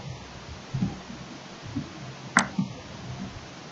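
Three sharp single computer mouse clicks, unevenly spaced, over faint room tone.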